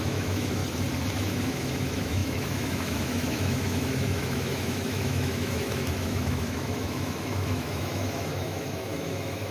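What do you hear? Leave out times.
Masala-coated trout deep-frying in hot oil in a wok over a gas burner: a steady, unbroken sizzle with a low rush beneath it.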